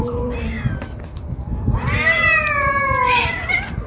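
Hungry stray cats meowing at feeding time: the end of one meow at the start, then one long drawn-out meow about two seconds in that rises and then falls in pitch.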